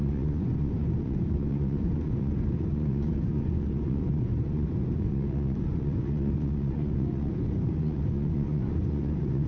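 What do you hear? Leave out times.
Steady cabin noise inside a Boeing 737-800 on approach: the low, even rumble of airflow and its CFM56 turbofan engines, with a faint steady high tone running through it.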